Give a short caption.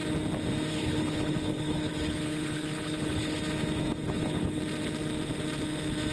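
Onboard sound of a radio-controlled FPV airplane's motor and propeller running at a steady pitch, close to the microphone, with air rushing past.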